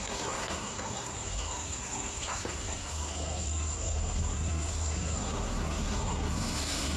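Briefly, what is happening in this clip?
Someone moving through grass at night: soft footsteps and rustling of stems.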